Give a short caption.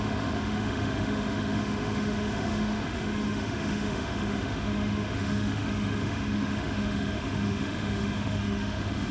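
Caterpillar D6R XL bulldozer's diesel engine running under load as the dozer pushes soil with its blade.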